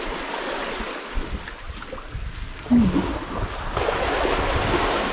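Small sea waves washing on a sandy beach: a soft, even hiss of surf. A brief murmur of a voice comes about three seconds in.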